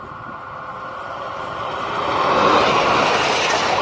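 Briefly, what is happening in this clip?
Express train of ICF passenger coaches behind a WAP4 electric locomotive passing close by at speed.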